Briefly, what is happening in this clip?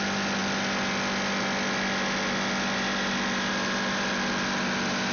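Ryobi 18V brushless jigsaw sawing lengthwise along a wooden board, running steadily at an even pitch for a long continuous cut.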